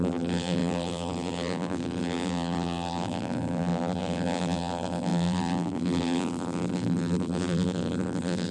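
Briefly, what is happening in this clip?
Engine and propeller of a large radio-controlled aerobatic plane, revving up and down over and over as it hovers and manoeuvres low over the runway.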